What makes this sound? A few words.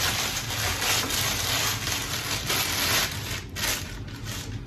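plastic bag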